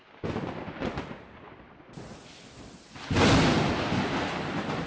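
Thunderstorm: two short cracks of thunder, then a louder, longer rumble of thunder starting about three seconds in and slowly dying away, over a steady rush of rain.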